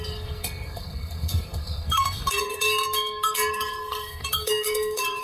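Several cowbells clanking irregularly, each strike ringing on. The clanking grows busier about two seconds in.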